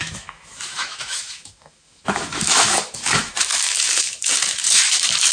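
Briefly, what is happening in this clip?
A Topps Match Attax trading-card packet's foil wrapper being torn open and crinkled.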